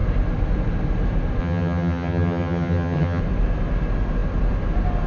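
Steady low rumble and hum inside the cabin of a parked coach bus, its engine idling and its air-conditioning running.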